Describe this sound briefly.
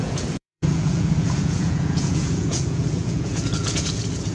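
Dry leaves crackling and rustling as macaques move and pick through leaf litter, over a steady low rumble.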